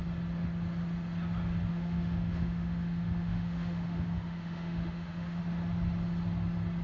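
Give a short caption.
Idling truck engine: a steady hum that holds one pitch, over a low rumble.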